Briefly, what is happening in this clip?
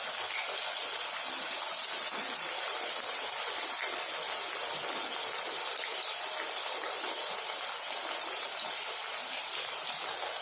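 Alu vadi slices (besan-battered colocasia leaf rolls) deep-frying in hot oil in a kadhai: a steady sizzle with fine, constant crackling.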